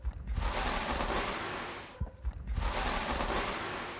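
Granular fertilizer poured from a collecting tray into a bucket, two long rushing pours, each swelling and fading over about a second and a half, with a brief gap and light knocks between them. The pours are part of a calibration test of a front-tank fertilizer metering unit.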